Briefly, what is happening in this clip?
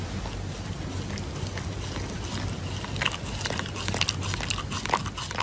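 Shiba Inu biting and chewing a paper face mask.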